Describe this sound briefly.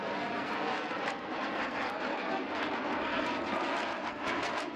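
A JASDF F-15J fighter's twin F100 turbofan jet engines running loud and steady in a fast pass, the jet noise wavering with a slowly shifting, phasing tone as the aircraft moves across the sky.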